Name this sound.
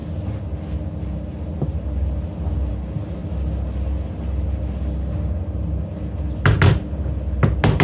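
spoon on pan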